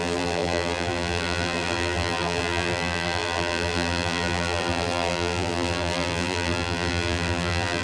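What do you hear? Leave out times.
Long rake of steel coal hopper wagons rolling past, wheels running steadily on the rails, with a high squeal in several pitches that wavers slightly.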